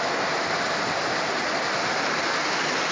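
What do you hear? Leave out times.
Car wheels pushing through floodwater: a steady rushing swish of displaced water.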